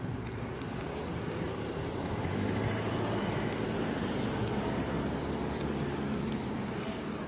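Road traffic running by: a steady rumble of car engines and tyres, swelling a little in the middle.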